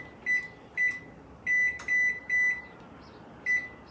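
Electric range's oven touch control panel beeping as its buttons are pressed to set the oven preheating to 350 degrees: seven short, high beeps of the same pitch at uneven intervals.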